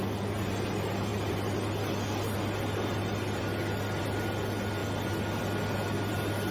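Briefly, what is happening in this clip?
Steady, unbroken low drone of a propeller aircraft's piston engine running at constant speed.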